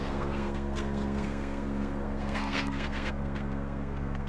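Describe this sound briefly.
Steady low machine hum made of several held tones.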